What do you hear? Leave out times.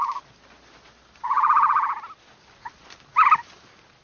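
Calves mooing.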